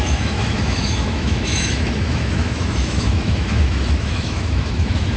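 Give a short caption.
Freight train of loaded hopper cars rolling past close by: a steady heavy rumble of steel wheels on the rails.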